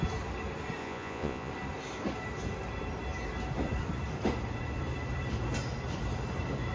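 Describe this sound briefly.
Metra commuter train of stainless-steel bi-level cars rolling along a station platform, with a steady low diesel drone.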